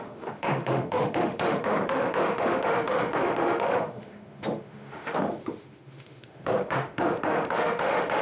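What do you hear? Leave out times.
Hand tools working a hardwood slab: a few scattered knocks from a hand brace boring a hole.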